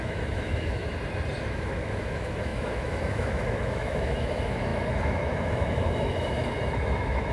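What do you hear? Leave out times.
Freight train's container and flat wagons rolling past close by.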